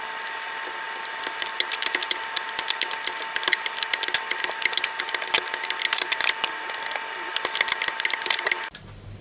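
Handled rolling pin rolling out pizza dough on a stone countertop: a quick, irregular run of light clicks and rattles as the pin and its handles turn. It stops suddenly about nine seconds in.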